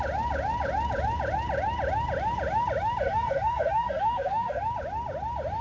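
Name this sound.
siren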